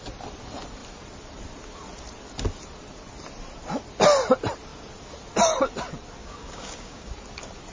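A person coughing twice, about a second and a half apart, after a couple of light clicks.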